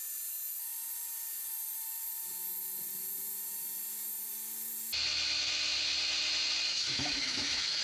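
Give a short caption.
A few faint clicks.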